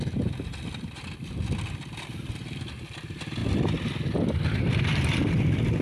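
Wind buffeting the microphone in irregular low gusts, with a hissing rustle that grows louder about three and a half seconds in.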